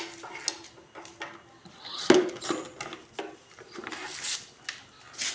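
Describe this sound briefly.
Irregular knocks and clunks of a 7-litre plastic pressure sprayer being handled on a concrete floor.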